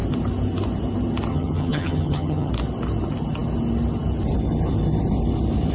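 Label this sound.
rumble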